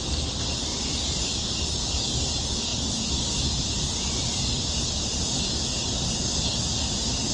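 Scissor grinder cicadas (Neotibicen pruinosus, the dog day cicada) calling: a steady, high-pitched buzz that holds without a break.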